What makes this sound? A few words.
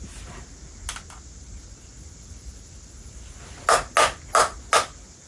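tapping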